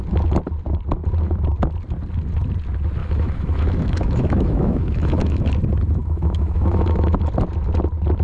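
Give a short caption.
Heavy wind buffeting a small action camera's microphone while it moves, a loud, steady low rumble, with frequent small clicks and rattles throughout.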